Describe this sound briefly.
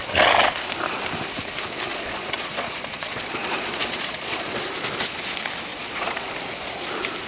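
A horse walking on snow-covered ground, its footfalls faint and muffled.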